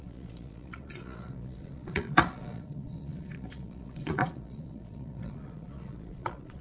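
Knife and fork cutting into tender stewed beef ribs on a plate: quiet, with a few brief clinks and scrapes of cutlery against the plate.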